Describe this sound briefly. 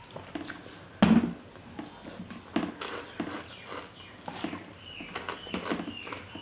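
Close-up eating sounds: wet chewing and lip smacking, with fingers squishing rice and curry together on the plates.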